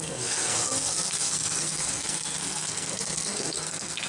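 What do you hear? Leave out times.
Egg-coated chicken kebabs shallow-frying in hot oil, a steady sizzle with small crackles.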